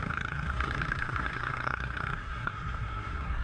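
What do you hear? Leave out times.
Go-kart engine running hard on track, heard close up from a camera mounted on the kart.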